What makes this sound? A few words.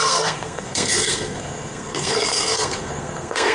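spoon stirring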